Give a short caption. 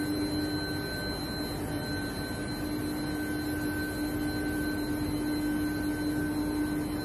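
Induction quenching and tempering line for rolled steel bars running: a steady electrical hum with higher whining tones over a constant rushing machine noise.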